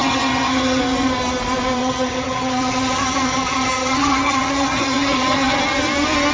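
Radio-controlled racing boat running flat out across the water, its motor giving a steady high-pitched whine with many overtones that wavers only slightly.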